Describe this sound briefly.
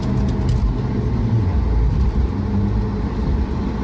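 Cabin noise inside a Boeing 737 MAX 8 taxiing after landing: a steady, loud low rumble.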